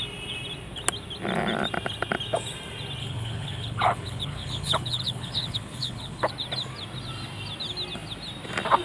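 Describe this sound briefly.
Baby chicks peeping continually in quick, high, short chirps, over the low clucking of their mother hen, with scattered short clicks.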